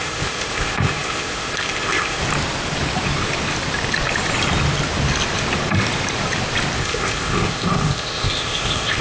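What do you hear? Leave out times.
Kayak being paddled on calm water: paddle strokes splashing and dripping, with water moving against the plastic hull.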